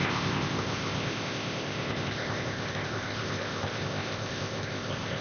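Toyota Tundra's 5.7-litre i-Force V8 idling steadily, heard from the open engine bay.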